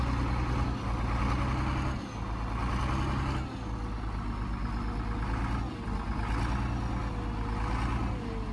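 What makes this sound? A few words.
snowcat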